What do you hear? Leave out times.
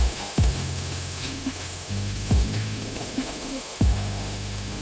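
Diced onion sizzling in hot leftover grease from seared short ribs in a cast-iron skillet, stirred with a wire whisk.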